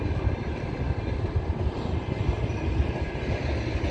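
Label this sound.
freight train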